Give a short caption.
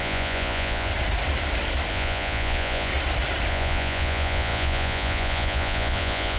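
Creek water rushing over rocks: a steady, even rush with a low rumble underneath.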